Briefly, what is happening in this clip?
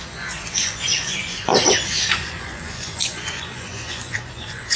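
Kids drinking chocolate milkshake from glasses.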